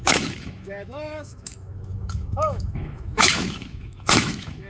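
Shotgun shots fired at clay targets in doubles trap. One shot comes just after the start. About three seconds later two more follow under a second apart, a double fired at the pair of clays thrown together.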